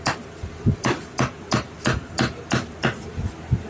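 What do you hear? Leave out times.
A wooden block used as a mallet tapping a carving chisel into a wooden elephant figure.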